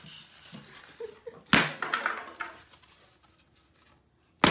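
Two sharp cracks about three seconds apart: pieces of styrofoam being broken with karate chops.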